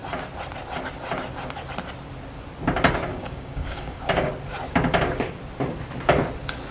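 Silicone spatula stirring and scraping thick, melting marshmallow syrup around a saucepan, with several louder scrapes and knocks against the pan in the second half.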